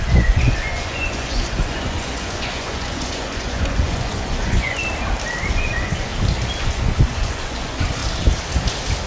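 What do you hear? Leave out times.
Steady rain falling and spattering, with a bird giving short chirps several times.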